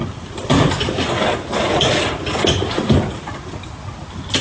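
Scattered clicks and rustling as stiff electrical wires are handled and worked into a breaker panel; the loudest is a sharp click under a second in.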